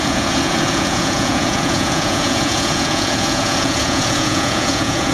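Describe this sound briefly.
Claas Lexion combine harvester running steadily at work in a grain field, a loud, even machine drone.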